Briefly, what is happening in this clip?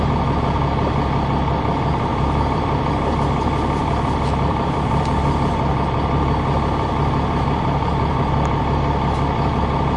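Caterpillar C9 diesel engine of a 2004 Neoplan AN459 articulated bus running steadily, heard from inside the cabin near the rear, with a steady high whine over the low engine sound.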